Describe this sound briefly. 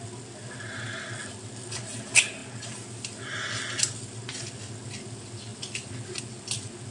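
Hands kneading and squeezing a lump of soft homemade flour dough: faint sticky squishes and scattered small clicks.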